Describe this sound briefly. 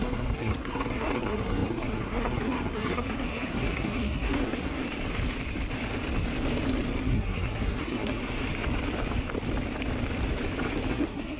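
Wind rushing over the microphone with the steady rumble of a Kona Process 134 mountain bike rolling over a rough dirt trail, with occasional clatters from the bike over rocks.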